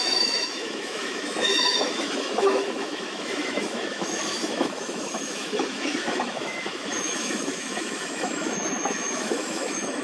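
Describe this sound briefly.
Railway carriage running along the line, heard from an open window: a steady rumble and rattle of wheels on track, with several brief high wheel squeals as the train rounds a curve.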